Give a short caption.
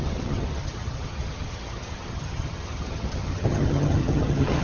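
Steady rain with thunder.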